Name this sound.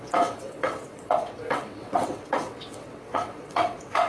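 spoon and pot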